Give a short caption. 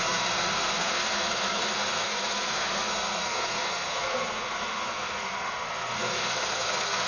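Drill press with a nine-spindle multiple-spindle head running and drilling under heavy load into hard HDPE plastic: a steady mechanical sound of many tones.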